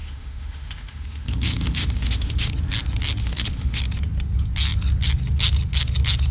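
Hand ratchet on a T-handle clicking steadily, about three or four clicks a second, as the rocker box bolts of a Harley Twin Cam engine are run down by hand. A low steady hum starts underneath about a second in.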